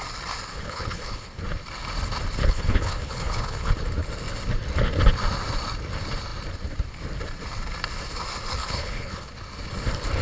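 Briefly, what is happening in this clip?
Skis sliding and carving down a groomed slope.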